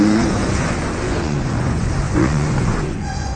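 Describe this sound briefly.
Motocross bike engine revving up and dropping back over and over as the rider works the throttle around the track, with a couple of brief dips where the throttle is shut off.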